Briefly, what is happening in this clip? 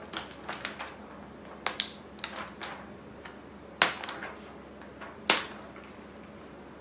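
Thin transparent plastic sheet crackling and clicking as it is pushed over the pegs of a plastic face-shield frame. It gives irregular sharp clicks and snaps.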